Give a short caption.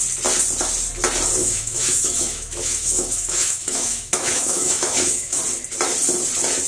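Metal spoon stirring whole black urad dal and dried red chillies in an aluminium kadai on a gas stove, scraping and clinking against the pan in quick repeated strokes.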